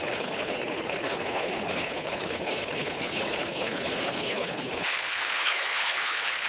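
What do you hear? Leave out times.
Wind buffeting on a moving bicycle camera's microphone.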